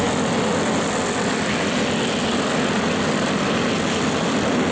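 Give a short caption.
Racing kart engines running at speed on track, a loud, steady, dense drone.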